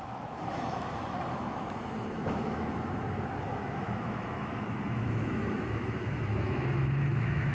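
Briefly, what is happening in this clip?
Steady road traffic noise.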